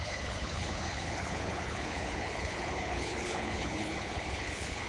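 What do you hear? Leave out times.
London Overground Class 378 electric trains running on the far tracks, a steady rumble with a thin high squeal.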